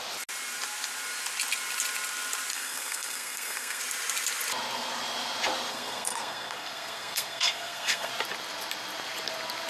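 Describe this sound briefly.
Wooden spoon tossing a salad in a glass bowl: faint soft squishing of leaves and tuna, with scattered light clicks of wood against glass.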